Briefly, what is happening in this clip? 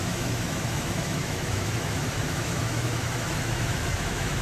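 Steady low rumble and hum inside a Bombardier APM-100 people-mover car.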